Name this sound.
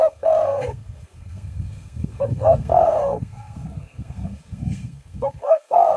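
dove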